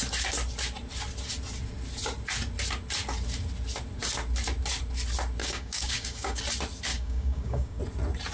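A deck of tarot cards being shuffled by hand: a quick, irregular run of soft card snaps and slaps as the cards slide against each other.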